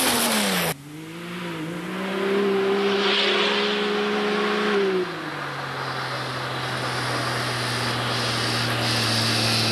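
Off-road race vehicle engines at hard throttle. First a 4x4's engine falls in pitch as it clears a dirt jump. It cuts suddenly to a side-by-side UTV's engine, which rises, holds a steady high note, then drops to a lower steady note about five seconds in.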